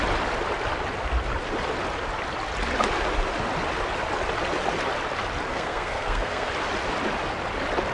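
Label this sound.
waves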